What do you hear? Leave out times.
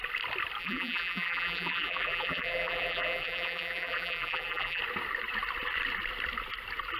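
Underwater ambience: a steady dense crackling hiss with a faint steady hum, and a few louder clicks.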